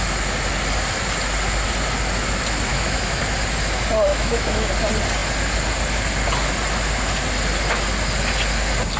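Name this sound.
voice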